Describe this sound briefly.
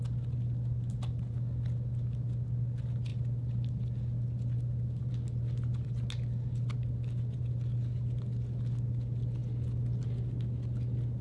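White slime being pressed and kneaded by hand to work lipstick colour into it, giving scattered small sticky clicks and crackles over a steady low hum.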